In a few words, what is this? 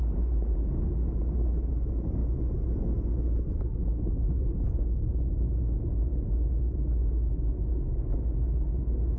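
wind noise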